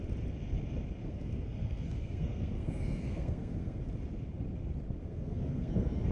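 Steady wind rushing over and buffeting the microphone of a camera on a paraglider in flight. Faint short high beeps repeat near the end.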